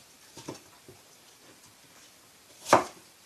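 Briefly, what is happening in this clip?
A chef's knife chopping apple on a wooden cutting board.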